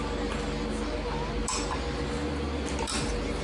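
Combination wrench clinking against steel pulley bolts on a Jeep 4.0 water pump pulley as they are loosened, the pulley held by a band strap wrench. There are two sharp metal clinks, about one and a half seconds in and again just over two and a half seconds in, over a steady hum.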